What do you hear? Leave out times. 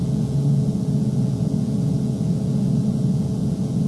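Steady, even mechanical hum with a few steady tones in it, unchanging in level, with a couple of faint clicks.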